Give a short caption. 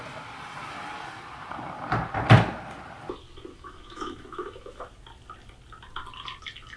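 French press plunger pushed down through the coffee with a rushing hiss and a knock as it bottoms out.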